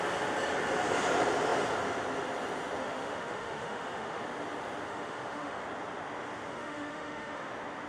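An Amtrak Acela Express high-speed trainset rolling past on the platform track. The noise is loudest about a second in as the power car goes by, then settles to a steady rolling rush as the coaches pass.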